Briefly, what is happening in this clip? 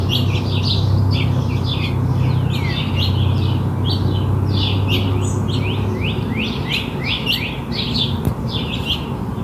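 Small songbirds chirping and tweeting continuously, many quick short chirps one after another.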